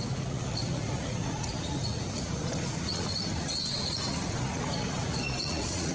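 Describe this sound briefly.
Outdoor ambience.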